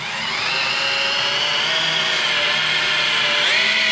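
Cordless drill running in reverse, driving a Grabit Speedout screw extractor into a rusted, rounded-off screw head under a hard load. The motor whine rises in pitch as it spins up, holds steady, then steps a little higher just before the end.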